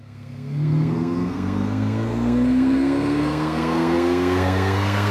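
ProCharger-supercharged C8 Corvette's LT2 V8 accelerating. It fades in over the first second, then its pitch climbs steadily.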